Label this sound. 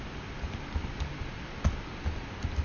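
keyboard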